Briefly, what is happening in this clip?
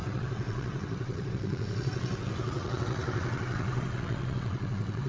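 Mahindra Thar's engine idling steadily.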